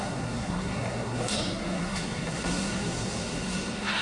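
Claw machine running with a steady electric hum, and a few faint clicks as the claw works over the plush toys.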